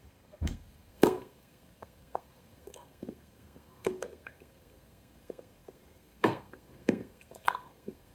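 A person chewing a mouthful of food. Scattered short, sharp clicks and crackles come every second or so as fingers handle a small packet.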